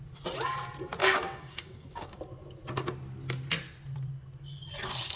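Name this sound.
running water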